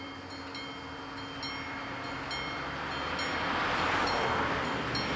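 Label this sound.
crossing bell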